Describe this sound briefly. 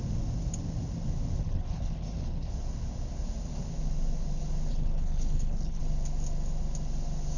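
Car engine idling.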